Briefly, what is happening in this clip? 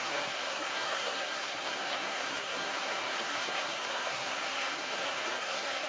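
Water boiling hard in a steel tank heated by a submerged SunCell reactor: a loud, steady noise with several constant tones running through it.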